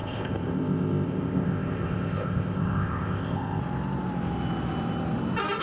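Small single-cylinder two-stroke motorcycle engine, a Yamaha YB100, running steadily under way, with wind and road noise. Near the end a pitched buzzing sound cuts in over it.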